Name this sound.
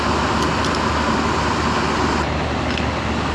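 stirring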